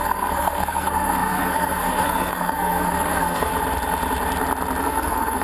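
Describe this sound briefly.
Motorcycle running steadily at road speed, heard from an onboard camera, with engine drone under a heavy low rush of wind on the microphone.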